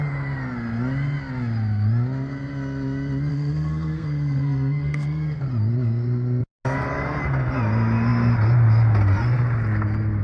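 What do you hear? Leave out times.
Lada 2107's four-cylinder engine revving up and down over and over as the car is driven hard.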